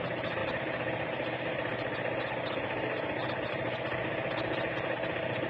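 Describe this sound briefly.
A vehicle's engine running steadily with road noise, heard from aboard the moving vehicle on a downhill ghat road.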